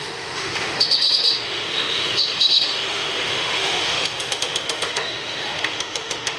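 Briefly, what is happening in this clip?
Steady workshop background noise.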